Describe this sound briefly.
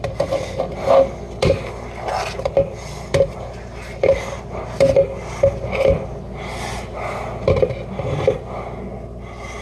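Cucumber chunks being pushed off a cutting board into a clear plastic blender cup: irregular light knocks as pieces drop in and hit the cup.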